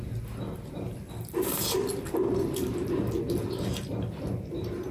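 Close-miked wet chewing and lip-smacking as a cooked chicken wing is bitten and torn apart by hand, with two louder bites about one and a half seconds in.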